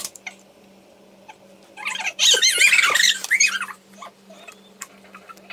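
Cat meowing: a few short meows, then a loud burst of several overlapping, wavering meows about two seconds in that lasts roughly a second and a half.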